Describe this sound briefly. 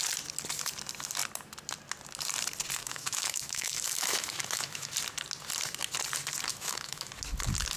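Crinkling and tearing of plastic snack wrappers: individually wrapped Kinder Happy Hippo bars are handled, and a biscuit-and-caramel chocolate bar's wrapper is torn open.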